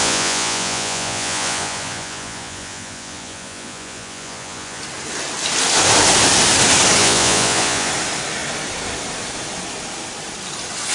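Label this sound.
ocean surf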